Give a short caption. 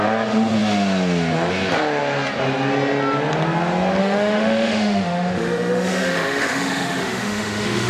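Rally car engine revving hard and dropping back over and over as it accelerates, shifts gear and brakes on a twisty tarmac stage.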